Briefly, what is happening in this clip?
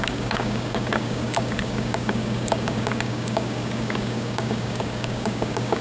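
Large plastic shopping bag crinkling and ticking as a kitten noses into it and moves against it.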